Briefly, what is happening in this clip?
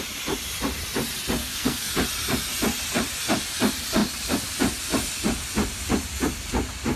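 Steam locomotive working hard as it passes close.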